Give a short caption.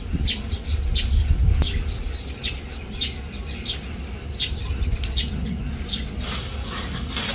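Small birds chirping in short, repeated high calls over a steady low rumble.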